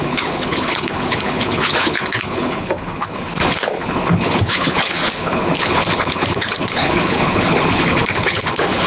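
Scattered metal clicks and clinks of a screwdriver and the stepper motor's housing as a Nema 34 stepper is unscrewed and fitted to a CNC mill's ballscrew coupler, over a steady mechanical hum.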